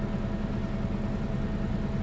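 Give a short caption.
Cabin sound of a MAN NÜ283 bus under way.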